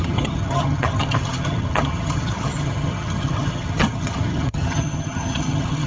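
Steady low rumble of street traffic, with a handful of short sharp clicks and knocks from a metal fish-grilling basket and a tray of coarse salt being handled. The loudest knock comes about three and a half seconds in.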